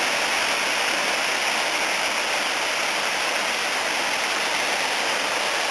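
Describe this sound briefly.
Water pouring over a masonry weir and splashing into the pool below, a steady rushing hiss.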